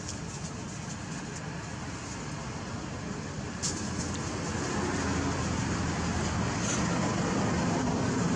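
Steady rushing background noise that grows slightly louder, with a single sharp click about three and a half seconds in.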